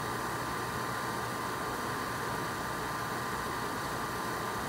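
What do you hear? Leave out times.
Steady background hiss with a faint hum and a thin steady tone, level and unchanging throughout; no brush strokes or other distinct events stand out.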